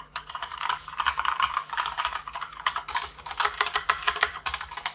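Fast, continuous typing on a Modecom Volcano LanParty 2 RGB mechanical keyboard with Gateron Brown tactile switches: a dense run of key clacks, many strokes a second.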